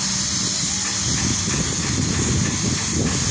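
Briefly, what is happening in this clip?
Wind buffeting the microphone in irregular low gusts, over a steady high hiss, as small waves wash onto a sandy shore.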